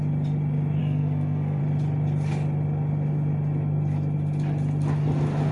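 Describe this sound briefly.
Inside a BTS Skytrain car standing at a station platform: the train's equipment gives a steady low hum.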